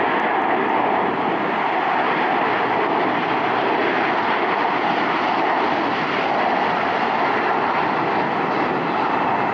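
Jet airliner climbing out just after takeoff, heard from afar: its engines at takeoff power make a steady rushing noise.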